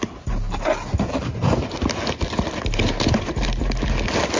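Cardboard shipping box being opened by hand, with crumpled newspaper packing paper rustling and the box flaps scraping and tapping in a quick, irregular run of sounds.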